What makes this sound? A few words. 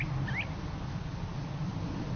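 bird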